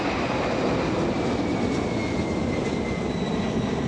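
McDonnell Douglas MD-11 freighter's three jet engines at takeoff power as it lifts off and climbs out, a loud roar with an engine whine sliding slowly down in pitch.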